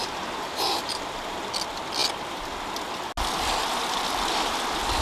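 Steady rushing of running water, with a few short hissy sounds in the first half. The sound breaks off for an instant at a cut partway through, then the water runs on.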